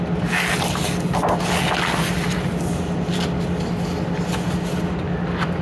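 Paper catalog pages rustling as a page is turned and smoothed flat, a few soft rustles about one to two seconds in, over a steady low hum.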